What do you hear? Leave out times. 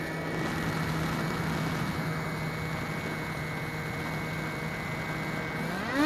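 Electric motor and propeller of a Floater Jet RC foam plane whining in flight, heard from on board with air rushing past.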